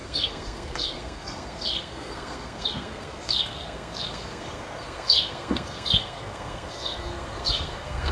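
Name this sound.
bird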